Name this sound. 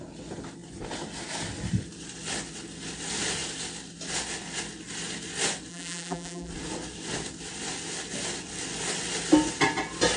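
clatter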